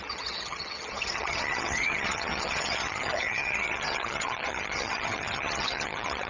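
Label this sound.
river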